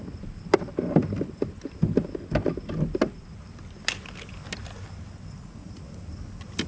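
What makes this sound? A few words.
kayak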